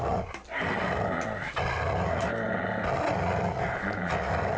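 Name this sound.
dog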